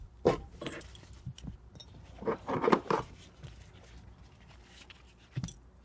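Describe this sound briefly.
Metal fittings of a racing harness clinking and rattling as the nylon webbing is handled: a few scattered clicks.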